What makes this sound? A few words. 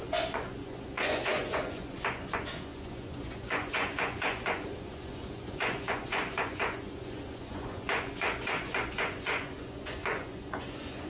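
impacts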